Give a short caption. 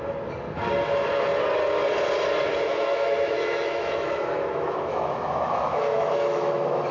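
Trinity Railway Express commuter train's locomotive horn sounding for a grade crossing.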